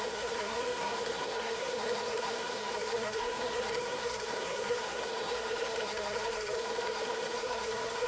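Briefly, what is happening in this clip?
Quadcopter's brushless motors and propellers whining steadily at a constant pitch, heard through the onboard camera.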